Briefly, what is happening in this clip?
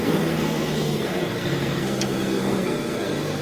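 Heavy diesel engine running steadily near idle.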